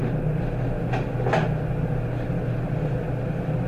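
Two brief rustling handling noises a little over a second in, from packing mushrooms into a cardboard box, over a steady low hum.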